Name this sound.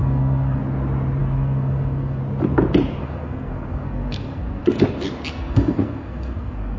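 hand tools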